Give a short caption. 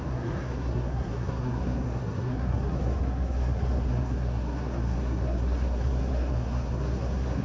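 Motorboat engine running steadily with a low hum as the boat cruises past, over the wash of its bow wake on the water.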